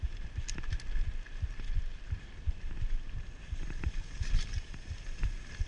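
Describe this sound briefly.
Mountain bike riding fast down a dirt trail: a steady rumble of tyres and wind on the rider's camera microphone, with frequent knocks and rattles from the bike over bumps.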